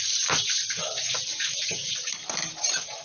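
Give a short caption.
Kitchen tap running into a steel sink with a steady hiss, while an onion is handled and halved; a few sharp knocks of a knife on the plastic cutting board.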